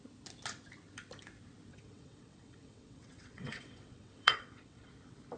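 A raw egg being cracked open by hand over a small drinking glass: a few small shell cracks and clicks, a soft wet sound near the middle as the egg slips into the glass, and a sharper click about four and a half seconds in.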